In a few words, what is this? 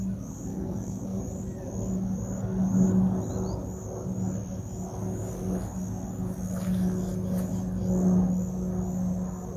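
aircraft engine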